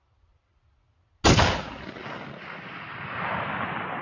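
A Ruger Precision Rifle in 6.5 PRC fires a single shot about a second in: a sharp, loud crack followed by a long rolling rumble that swells again about two seconds later and then slowly fades.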